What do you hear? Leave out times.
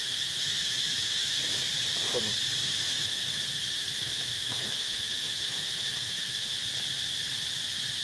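Steady chorus of insects in forest: a continuous high-pitched drone that holds level without a break.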